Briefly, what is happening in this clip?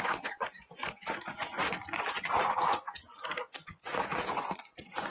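Air-filled 20-inch Starpoint foil balloons crinkling and crackling as they are handled, with irregular bursts of rustling as their points are worked together to be tied.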